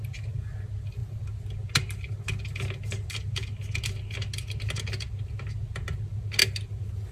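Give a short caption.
Small plastic clicks and knocks as the plastic chassis, gearbox and wheels of a toy RC car are handled and fitted together, over a steady low hum.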